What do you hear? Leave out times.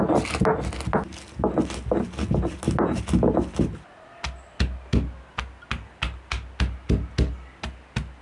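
Stone roller pounding garlic and whole spices on a flat grinding stone: repeated knocks of stone on stone.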